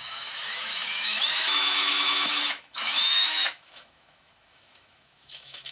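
Orange Black+Decker cordless drill boring a hole through a thin mounting plate. The motor whine rises as it spins up and runs for nearly three seconds, stops briefly, then runs under a second more.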